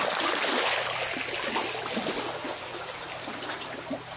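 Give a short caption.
Small sea waves washing and trickling over a rocky shore.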